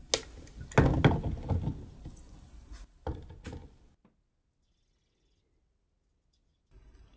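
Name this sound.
liquid pouring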